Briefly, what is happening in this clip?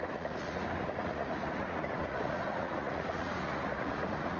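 Tank cars of a long, heavy freight train rolling past fast: a steady loud rumble and rattle of steel wheels, with clickety-clack as the wheels pound over a rail joint. The rail is poorly repaired, its temporary welds failing and the rail flexing over the ties.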